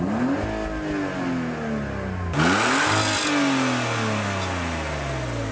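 BMW car engine revved twice while parked: the pitch climbs quickly and then falls back slowly. The second rev, about two and a half seconds in, is louder. The sound cuts off abruptly near the end.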